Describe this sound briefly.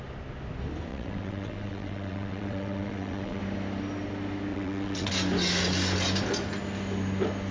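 Volvo FH 540 truck's diesel engine pulling away under the load of a full hooklift container of scrap metal.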